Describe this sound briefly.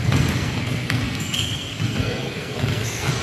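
Basketball pickup game on a hardwood gym floor: the ball bouncing with thuds and footfalls, a few short sneaker squeaks, and players' voices echoing in the big hall.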